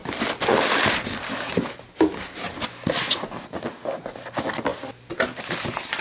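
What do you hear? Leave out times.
A cardboard shipping box being opened and unpacked by hand: cardboard flaps scraping and knocking, and plastic air-pillow packing crinkling and rustling in irregular bursts.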